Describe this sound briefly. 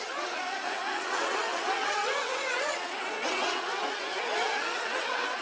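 Several radio-controlled off-road racing buggies running together, their overlapping high-pitched motor notes constantly rising and falling as the throttles open and close.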